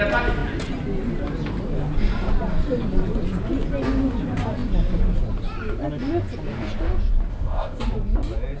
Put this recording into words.
a tourist restaurant outdoor and indoar at the biggest european earh damm, soundmap nrw - social ambiences and topographic field recordings